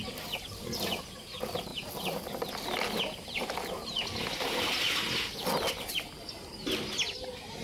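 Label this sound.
stones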